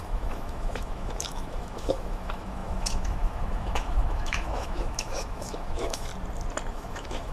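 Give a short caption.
Close mouth sounds of someone eating rice and vegetable stew by hand: chewing with many small wet clicks and smacks.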